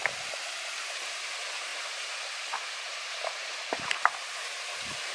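Steady hiss of falling water from a waterfall and stream, with a few footsteps and small stone knocks on the rocky stream bed.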